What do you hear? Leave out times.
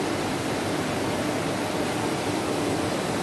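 Steady industrial machine noise: a continuous hum with a hiss over it, unchanging throughout.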